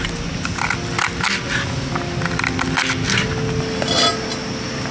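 Knife chopping an onion on a wooden board: a handful of sharp, irregularly spaced cuts, then a softer scrape about four seconds in as the diced onion is pushed off the board into a cast-iron skillet.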